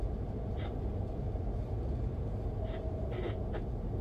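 Passenger train running along the track: a steady low rumble, with a few brief higher-pitched sounds about half a second in and several more in the second half.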